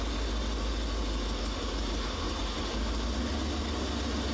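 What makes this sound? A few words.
car engine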